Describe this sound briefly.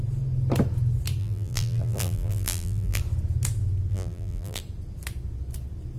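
Fresh yardlong beans snapped into short pieces by hand.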